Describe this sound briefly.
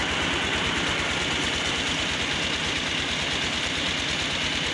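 Mobile rice mill running: the engine and the rice huller it drives make a loud, steady mechanical din with a rapid low beat.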